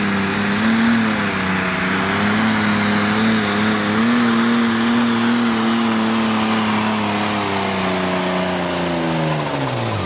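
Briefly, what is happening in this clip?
Limited Superstock pulling tractor's turbocharged engine at full power under load, with a high whine over the engine note.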